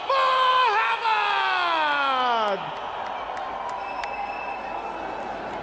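A ring announcer's long, drawn-out call of a fighter's name over the arena PA, the voice sliding down in pitch and ending about three seconds in. After that the crowd's cheering carries on as a steady noise.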